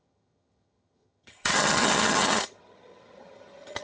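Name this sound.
welder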